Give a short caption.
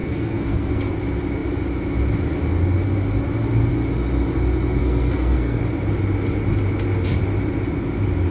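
Cabin ride noise of a Volvo B12BLE bus under way: the rear-mounted diesel engine drones low, its note shifting a few times as the bus changes speed, over road noise. A steady hum from the noisy air-conditioning runs underneath.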